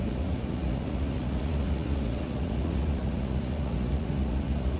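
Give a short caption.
Steady rolling rumble inside a Nippon Sharyo bi-level commuter coach under way, wheels running on the rails, with a steady hum.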